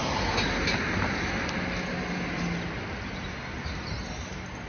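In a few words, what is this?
vehicle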